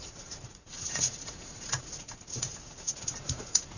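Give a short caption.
Hand-handling noise as a snowmobile stator's wiring is fed through the engine case: faint rubbing and rustling of wires with scattered small clicks of metal parts.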